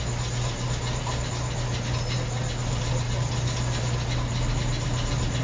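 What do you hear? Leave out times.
Steady low hum under an even background hiss, with no distinct events: room tone.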